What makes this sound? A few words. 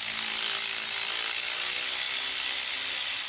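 power ratchet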